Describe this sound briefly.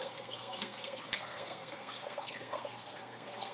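Scattered light clicks and taps of a cat's paws and claws on a laminate floor while it plays, over a steady faint hiss and hum.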